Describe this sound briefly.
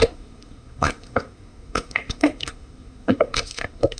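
Liquid sloshing inside a capped, partly filled clear plastic bottle as it is tilted back and forth close to the microphone.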